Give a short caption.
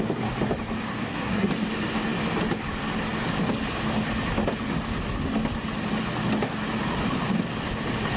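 Taiwan Railways Chu-Kuang express passenger train running at speed, heard from inside its rear parlor car: steady wheel-on-rail running noise with a constant low hum and occasional faint clicks.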